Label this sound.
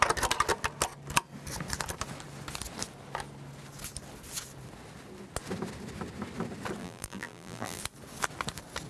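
sewing machine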